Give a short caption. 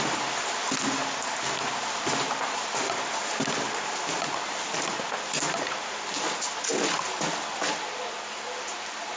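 Footsteps on the gravel- and twig-strewn floor of a small stone tunnel: irregular crunches and scuffs.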